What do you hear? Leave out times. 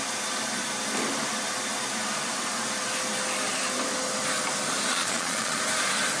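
Shop vacuum running steadily, its hose sucking up debris inside a snowmobile's belly pan.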